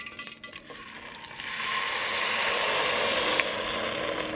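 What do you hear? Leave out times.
Rice-flour batter poured into a steel pot of hot water and coconut oil on the stove.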